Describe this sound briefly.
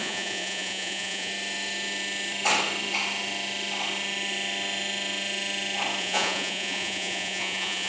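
Steady electrical hum from an areca-leaf spoon press machine, with light clicks and knocks scattered irregularly through it as the pressed spoons are handled.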